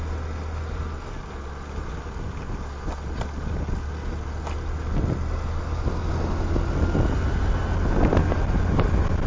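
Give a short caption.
Motor scooter riding along a narrow road.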